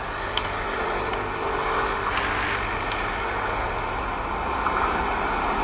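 WAP-4 electric locomotive hauling a passenger express on approach: a steady rumble of the train with a faint steady hum, growing gradually louder.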